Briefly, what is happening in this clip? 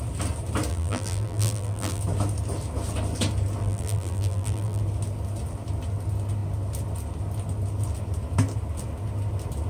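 Plastic spatula scraping and tapping against a nonstick frying pan while fried rice and egg are stir-fried, over a steady low hum.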